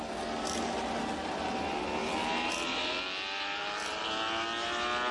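Yamaha MotoGP bike's inline-four engine running on the pit-lane stand, its revs climbing slowly and steadily, with a few short high crackles.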